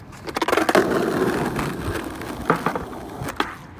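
Skateboard wheels rolling over rough, cracked asphalt, then several sharp clacks near the end as the board's tail is popped for a kickflip and the board strikes the ground.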